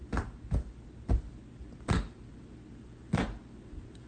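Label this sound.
cat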